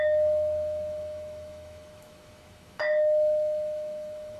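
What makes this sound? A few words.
ringing stone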